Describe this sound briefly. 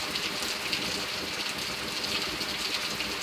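Heavy rain falling steadily: an even hiss of downpour, dotted with many close drops and splashes.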